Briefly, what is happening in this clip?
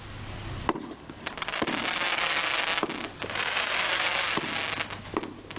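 200-shot firework barrage cake firing: a run of sharp bangs as shots go off.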